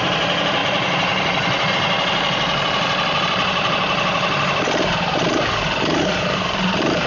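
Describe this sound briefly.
Yamaha F5 four-stroke single-cylinder outboard motor running steadily with its cowling off, with the slightly chattering beat typical of a single cylinder.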